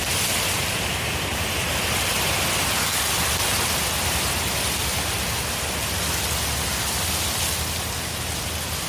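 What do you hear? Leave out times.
Forest-fire ambience: a steady rush of burning with crackling through it and a low rumble underneath, swelling a little louder now and then.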